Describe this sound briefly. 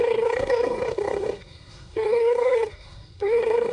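A child's voice imitating a car engine.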